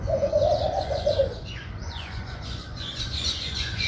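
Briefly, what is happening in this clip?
Dense, constant high chirping and twittering of small birds.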